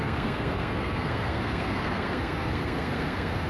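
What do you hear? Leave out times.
Steady wind rushing over the microphone, mixed with the sea's surf: a low, even rush with no distinct events.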